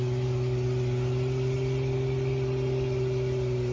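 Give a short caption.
Lifted mud truck's engine held at high revs in a steady drone as it churns its big tyres through deep mud, the pitch sagging slightly a couple of times.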